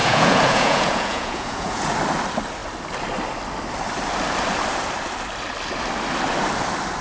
stodby, waves of the east sea
constant waves on the stoney berach shore at stodby, lolland, denmark - a mild wind breeze on a fresh summer morning
international sound scapes - social ambiences and topographic field recordings